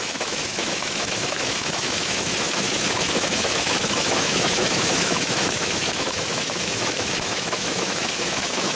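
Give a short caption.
Heavy hail pelting down, a dense rain-like clatter of countless hailstones striking the ground, road and vehicles.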